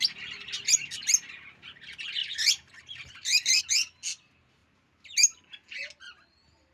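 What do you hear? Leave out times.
A flock of lovebirds, rosy-faced lovebirds among them, chirping in rapid, high-pitched bouts, with short pauses now and then.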